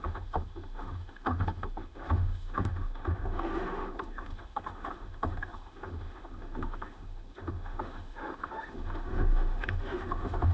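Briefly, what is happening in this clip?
Choppy water slapping irregularly against a plastic kayak hull, over a steady low rumble.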